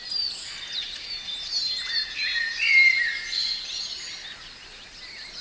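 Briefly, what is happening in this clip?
Several songbirds singing at once, a dawn-chorus-like mix of overlapping whistled phrases, fast trills and chirps, rising and falling in loudness.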